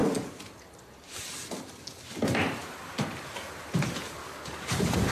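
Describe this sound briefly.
A door being opened.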